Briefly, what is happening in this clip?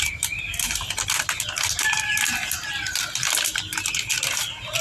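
Plastic snack packet crinkling in the hands as it is torn open and handled: a run of short, sharp crackles.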